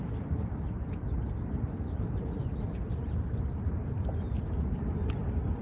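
Small waves lapping and splashing among shoreline rocks, with scattered light clicks of water, over a steady low rumble of wind on the microphone.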